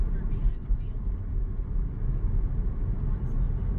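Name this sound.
car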